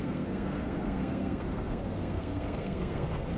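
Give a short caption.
Triple Mercury Verado 400 outboards running steadily at speed, a constant engine drone mixed with the rush of the churning wake and wind on the microphone.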